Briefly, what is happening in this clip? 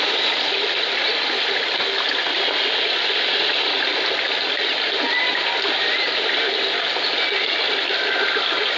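Steady trickle of running water, even and unbroken throughout.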